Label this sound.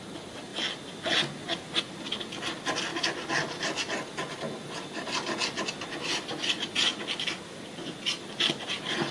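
paper rubbing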